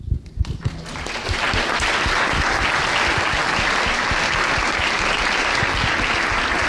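Audience applauding: a few scattered claps build within about a second and a half into steady applause.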